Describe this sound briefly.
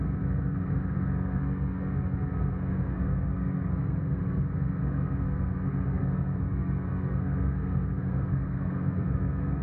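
ICP Bingo ultralight's engine and propeller running steadily in flight, a constant drone heard inside the cockpit.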